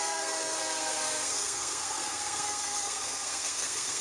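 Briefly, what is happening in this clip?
CSX diesel locomotive horn blowing at a grade crossing.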